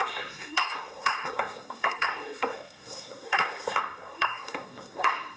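Metal fork beating a sauce in a bowl, clinking and scraping against the bowl's side in a string of irregular ringing clinks.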